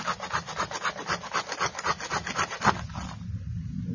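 Hand pruning saw sawing down through soil and the roots under a mulberry bonsai, cutting the taproot, in fast even strokes of about six or seven a second that stop about three seconds in.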